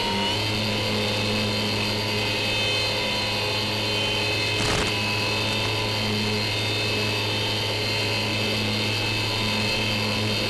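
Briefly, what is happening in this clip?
Electric motor and propeller of an RC flying wing, heard through the onboard FPV camera, running at a steady pitch.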